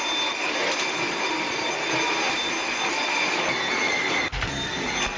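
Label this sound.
vacuum cleaner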